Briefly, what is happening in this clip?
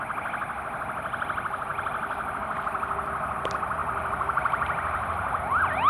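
Emergency vehicle siren in a fast yelp.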